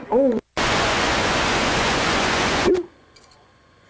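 A brief voice call at the start, then about two seconds of loud, even hiss that cuts off abruptly: videotape static at an edit between two home-video recordings. Quiet room tone follows.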